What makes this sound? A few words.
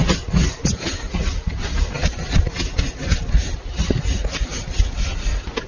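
kinetic sand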